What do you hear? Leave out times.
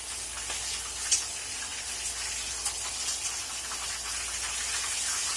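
Food frying in a metal pan on a gas burner: a steady sizzle.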